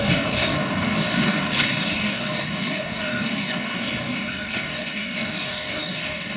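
Diesel engine of a Matisa track maintenance vehicle running as it drives away along the line, a steady drone that fades gradually, with a few faint clicks from the wheels on the rails.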